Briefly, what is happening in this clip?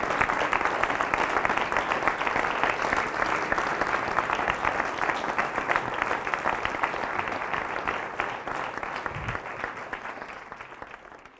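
Audience applauding.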